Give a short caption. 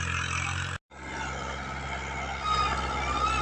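Tractor diesel engines running steadily under load, pulling rotavators through tilled soil.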